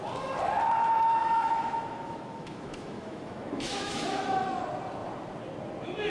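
Kendo kiai: a fencer's long shout held on one pitch for more than a second, then about four seconds in a short sharp noisy burst followed by a shorter shout. Two faint taps come just before the burst.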